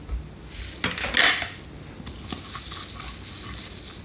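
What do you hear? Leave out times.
Small plastic containers handled and opened by hand: a slime tub and the screw caps of a twin-cup plastic case, giving scattered sharp clicks and knocks.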